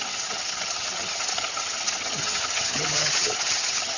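Burger patties sizzling on a round steel griddle plate over a wood fire, a steady frying hiss as raw patties are laid on. A voice calls out briefly near the end.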